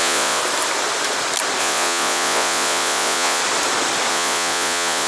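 Fast-flowing stream water rushing steadily, with a single sharp click about one and a half seconds in.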